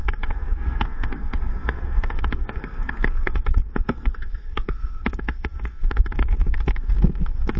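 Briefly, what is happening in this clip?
Mountain bike rattling and clattering over a rough, dry dirt trail at speed, a dense crackle of small knocks, with wind buffeting the onboard camera's microphone as a constant low rumble.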